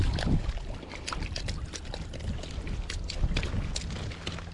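Small trout splashing and flopping in the shallows as it is pulled up onto the bank, a scatter of short splashes and slaps over a low rumble of wind on the microphone.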